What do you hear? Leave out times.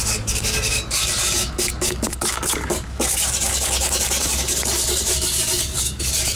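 Hand tool scrubbing and scraping over a cast iron bench end in quick back-and-forth strokes, a rasping metal-on-metal sound.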